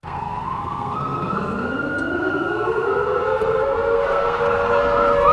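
Several sirens sounding together, starting abruptly and growing louder. One winds slowly up in pitch over about three seconds and then holds, while others sweep quickly up and down in the last couple of seconds.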